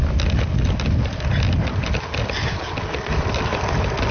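Wind buffeting the camcorder microphone in a steady low rumble, with irregular knocks and footfalls as the camera is carried at a run.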